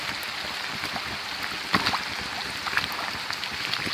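Steady rush of a rain-flooded creek, with scattered light ticks and a sharper tick about one and a half seconds in.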